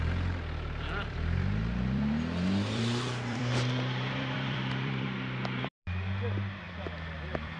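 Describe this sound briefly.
Off-road 4x4 engine revving under load as it works up a steep, muddy climb, its pitch climbing, holding and falling back again and again as the throttle is worked.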